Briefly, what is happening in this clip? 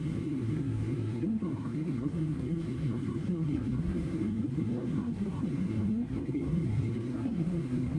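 Cabin noise of a Boeing 777-200 taxiing: a steady drone from the jet engines at taxi power with a constant hum. Indistinct passenger chatter runs underneath.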